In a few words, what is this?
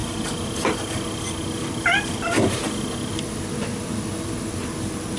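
cat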